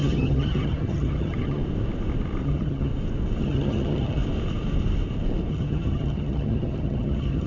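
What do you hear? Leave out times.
Wind buffeting the action camera's microphone in flight under a tandem paraglider.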